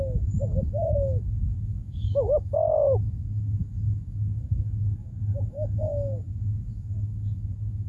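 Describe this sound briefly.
Spotted dove cooing: repeated short phrases of low coo notes.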